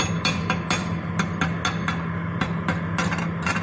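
Chipping hammer tapping rapidly on a fresh arc-weld bead, about four to five metallic strikes a second, knocking the slag off a steel butt joint. A steady low hum runs underneath.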